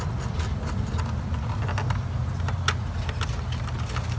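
Light, scattered clicks and ticks of a screwdriver and wire working at the plastic terminal block of a pool pump's wiring compartment as a power lead is fitted and its terminal screw tightened. A steady low hum runs underneath.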